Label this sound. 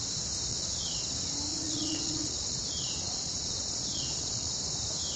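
crickets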